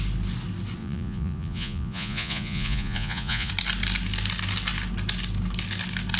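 Small packet of Magic Sarap seasoning crinkling and tearing as it is torn open and squeezed by hand, a dense run of crackly clicks that thickens about one and a half seconds in and again near the end. A steady low hum lies under it.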